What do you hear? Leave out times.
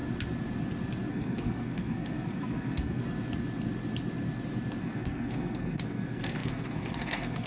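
Wooden chopsticks clicking and scraping against a ceramic dish as an egg is stirred into diced ham, in sparse taps.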